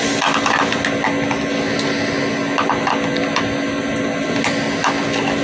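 Light plastic clicks and taps, about a dozen at irregular intervals, as a plastic doll stand is handled and worked loose or fitted together.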